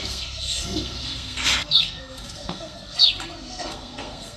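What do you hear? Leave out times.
A small bird chirping.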